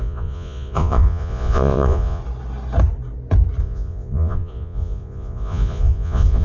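A small knife cutting the packing tape on a cardboard shipping box, with irregular clicks, scrapes and rustles of tape and cardboard as the box is opened. A longer, louder scrape comes about one and a half seconds in.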